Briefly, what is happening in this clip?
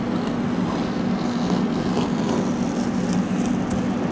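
Masking tape being slowly peeled off a freshly painted pinstripe on a car's fender, faint light crackles over a steady low background hum.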